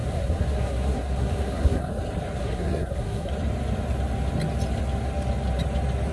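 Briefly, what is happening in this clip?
Bulldozer's diesel engine running steadily under load with a deep rumble.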